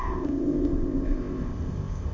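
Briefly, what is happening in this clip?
Honda S2000's four-cylinder VTEC engine heard inside the cabin.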